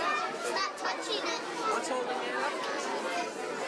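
Many overlapping voices, children's among them, chattering in a busy room; no single voice stands out.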